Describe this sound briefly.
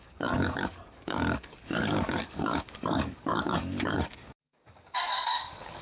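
Ducks quacking: a few single quacks.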